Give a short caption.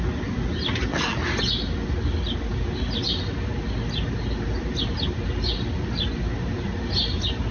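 Small birds chirping in short, irregular chirps over low background noise.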